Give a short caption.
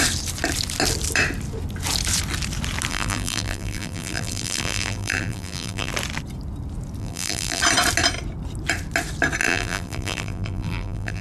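Knife and fork carving a whole roast chicken on a serving platter: irregular clinks and scrapes of metal cutlery against the plate, coming in clusters with quieter stretches between.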